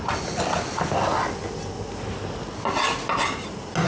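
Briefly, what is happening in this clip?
Chef's knife chopping fresh coriander on a wooden cutting board.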